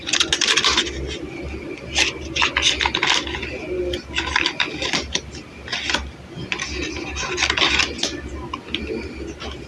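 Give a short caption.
Hands handling a small cardboard tarot card box and setting things on a table: scattered light taps and clicks with short rustling scrapes at uneven intervals, a few of them louder.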